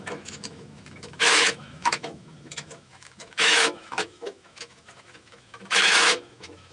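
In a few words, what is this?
power driver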